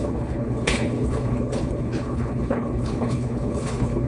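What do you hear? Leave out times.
Steady drone of laundry-room machines running, an even mechanical rumble with a constant electrical hum, broken by a few sharp knocks.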